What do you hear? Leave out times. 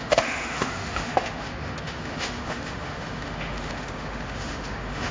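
A handheld strapping tool being worked on plastic strapping around a pressed bale.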